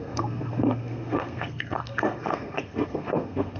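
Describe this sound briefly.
Close-up biting and chewing of a white substance.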